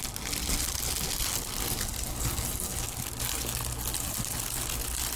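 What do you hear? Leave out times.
Clear plastic shrink-wrap being pulled off a cardboard jigsaw puzzle box and crumpled in the hands: continuous soft crinkling.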